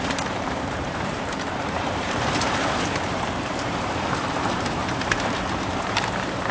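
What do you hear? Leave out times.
Steady rain falling on a boat, heard from inside its cabin, with scattered sharp ticks of individual drops.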